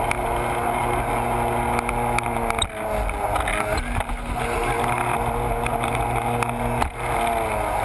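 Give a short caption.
Sea-Doo personal watercraft engine running hard at speed, with water spray splashing around the hull.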